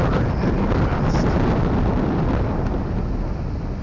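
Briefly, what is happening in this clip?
Loud wind buffeting on the microphone: a dense, low rumble with no clear tones, steady throughout with small dips.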